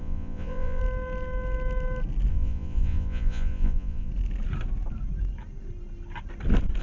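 In-car dash-cam audio of a car driving: a steady low engine and road rumble. About a second in, a steady pitched tone sounds for about a second and a half, and a short loud burst of noise comes near the end.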